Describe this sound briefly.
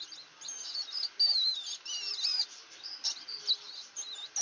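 Rodents squeaking.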